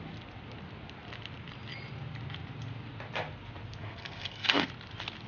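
Steady patter of rain, with scattered crinkles from plastic shrink-wrap being handled; one sharp crackle of the wrap near the end is the loudest sound.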